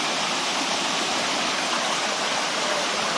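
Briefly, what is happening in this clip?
Sri Getuk waterfall and its river: a steady rush of falling and flowing water.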